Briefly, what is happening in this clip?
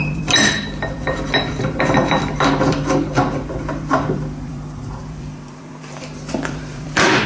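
Steel die block and a T-handle hex key knocking and clinking against the steel body of a bench-mounted bar bender as the die block is fitted and its bolt done up: a run of short sharp metal knocks, a quieter stretch.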